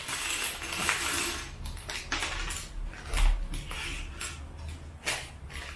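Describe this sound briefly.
Lego set packaging being handled and opened.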